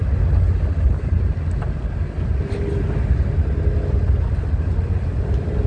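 Steady low rumble of a road vehicle on the move, with a faint hum that comes and goes.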